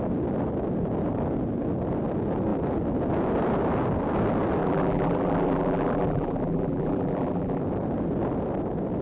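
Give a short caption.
Loud, steady rumble of wind and road noise on a moving camera's microphone, with no pitch or rhythm to it.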